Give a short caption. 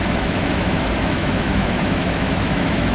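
A steady mechanical drone with a low hum, unchanging in level.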